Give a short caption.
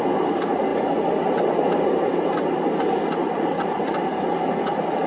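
A very high, evenly pulsed insect trill in three long runs that stop and start, over a steady low hiss.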